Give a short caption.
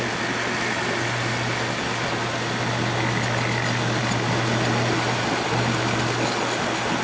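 Belt-driven milling machine running with a large face-milling cutter taking a facing pass across a 6061 aluminum plate: a steady motor hum under the continuous noise of the cut.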